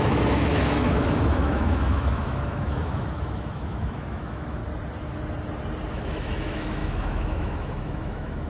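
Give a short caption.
Low rumble of vehicle engines and road traffic, with vehicles swelling past a few times.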